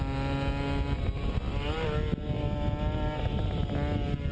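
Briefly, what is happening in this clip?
Puch Maxi S moped's 49 cc single-cylinder two-stroke engine under way.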